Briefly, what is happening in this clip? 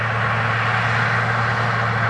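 Tractor engine running steadily under load while pulling a strip-till cultivator, with a low, even hum that grows gradually louder as the tractor draws nearer.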